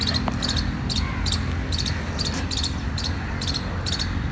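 An insect chirping in short high-pitched pulses, about two a second, over a low steady outdoor rumble.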